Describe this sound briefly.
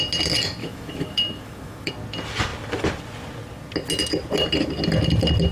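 Small metal parts clinking and tapping against the stacked aluminium plates of a gong-coiling jig as they are fitted together. The clinks are irregular, and some leave a brief metallic ring.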